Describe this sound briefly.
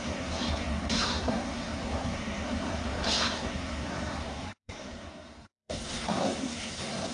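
Metal spatula scraping and clattering against a wok as fried rice is stirred and tossed, in irregular strokes over steady sizzling.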